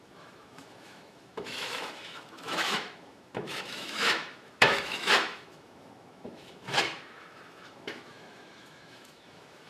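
Wide metal putty knife scraping and smoothing caulk over a drywall patch, in about six short strokes with pauses between them.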